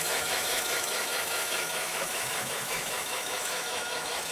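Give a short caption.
Large toy train running on its plastic track.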